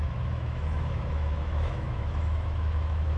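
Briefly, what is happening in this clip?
Big rig diesel engines running as semi-trucks drive out.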